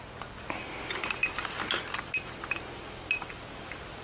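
Irregular light metallic clinks and ticks, steel on steel, about a dozen of them, the sharpest a little past two seconds in, each with a short high ring: a pipe-clamp hold-down and its steel wedge being fitted in the hardy hole of an anvil.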